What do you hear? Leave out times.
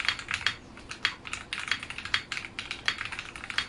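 Continuous fast typing on a walnut-cased Tofu60 mechanical keyboard, o-ring mounted, with a polycarbonate plate, Auralite switches lubed with 205g0 and fitted with Deskeys films, and EPBT ModernJa PBT keycaps. A steady stream of key clacks, broken by a few brief pauses.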